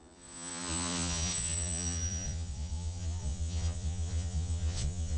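A car on a road: a rushing swell of engine and tyre noise comes in about half a second in, with a thin high whine over it at first. It settles into a steady low rumble, with a few sharp clicks near the end.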